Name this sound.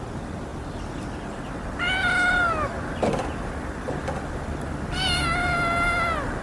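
cat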